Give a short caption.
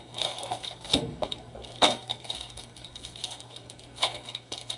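A cardboard hanger box of trading cards being opened and the plastic wrapper around the card stack crinkled and torn off, with many small crackles.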